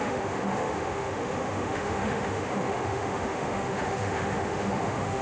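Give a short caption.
Motorised window blinds lowering, their motors giving a steady hum.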